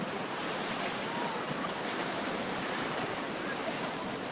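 Shallow surf rushing and splashing steadily around a stranded pilot whale as waves break over it.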